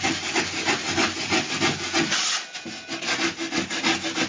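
A sharp knife sawing through a Finnfoam extruded-polystyrene insulation board in rapid back-and-forth strokes, carving it to fit, with a short break about two and a half seconds in.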